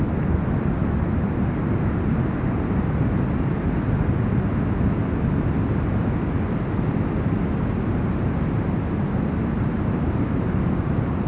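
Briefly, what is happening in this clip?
Steady, even wash of ocean surf breaking on a beach.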